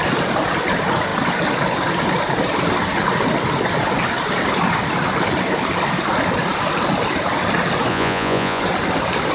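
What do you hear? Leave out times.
Mountain stream pouring over a small waterfall and rocky cascade into a pool: a steady rushing of water.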